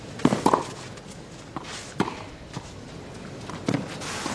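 Tennis rally: a series of sharp ball strikes from the rackets, roughly one to one and a half seconds apart, with softer taps between them.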